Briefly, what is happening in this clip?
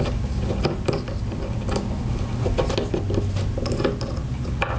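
A multi-tool's flathead working blind plugs into an encoder shield housing: repeated small clicks, knocks and scrapes of the tool and parts being handled, over a steady low hum.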